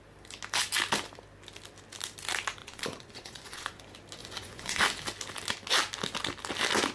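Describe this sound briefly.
Foil wrapper of a Pokémon trading-card booster pack crinkling and tearing as it is pulled open by hand, with difficulty.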